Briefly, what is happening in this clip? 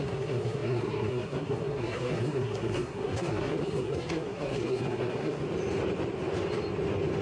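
An R188 subway train running through a tunnel at speed: a steady hum over a continuous rumble of wheels on rails, with frequent clicks.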